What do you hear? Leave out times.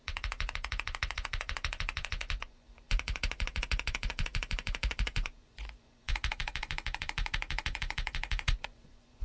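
Mechanical keyboard being typed on fast: a GAS67 kit modded for a poppy, clacky sound, with Akko CS White switches, BoG ABS doubleshot keycaps, PE foam and three layers of Tempest tape.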